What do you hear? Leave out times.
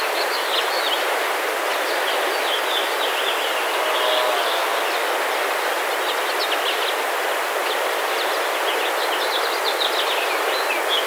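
Steady rushing outdoor background noise with small birds chirping repeatedly.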